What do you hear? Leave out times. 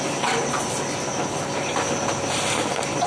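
Baking soda being shaken out over damp towels in a plastic tub.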